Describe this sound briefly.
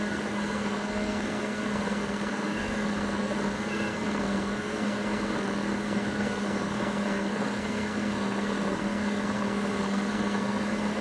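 Countertop blender motor running steadily, blending a thin pizza-dough batter.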